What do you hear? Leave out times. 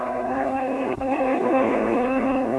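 Pre-war racing car engines, an MG and a Riley, running hard at steady high revs.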